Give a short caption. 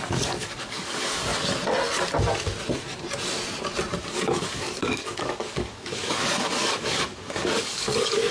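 Cardboard shipping carton being opened and unpacked by hand: rubbing and scraping of cardboard, with scattered knocks as the packing is moved and the boxed iPad is lifted out and set down.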